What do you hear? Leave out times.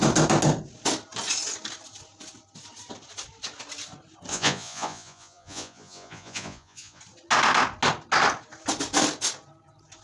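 Hammer tapping on PVC wall panels.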